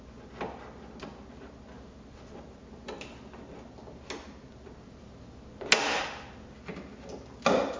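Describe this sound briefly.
Plastic trim snaps on a Camaro's trunk-lid cover popping loose under a nylon pry tool: a few light clicks.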